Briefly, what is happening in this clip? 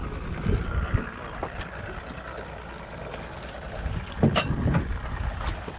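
Wind rumbling on the microphone and water sloshing against a small boat's hull at sea, with a few sharp knocks and clicks from handling fishing tackle.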